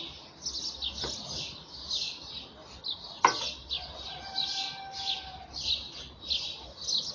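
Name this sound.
birds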